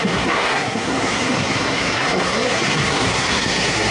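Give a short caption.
Narrow-gauge steam tank locomotive Taliesin (Ffestiniog Railway) rolling slowly in with its train, the wheel rumble and knocks fading as it comes to a stand, leaving a steady hiss of steam.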